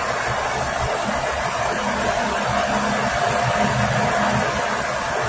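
Steady background hiss with no distinct sound standing out.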